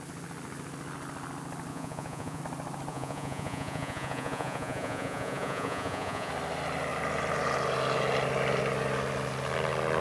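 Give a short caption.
Light two-bladed helicopter hovering and flying low close by.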